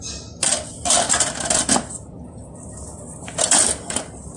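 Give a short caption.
Sharp clicks and clatters in irregular bursts from kitchen containers being handled: spice jars and their lids opened, closed and set down on the counter.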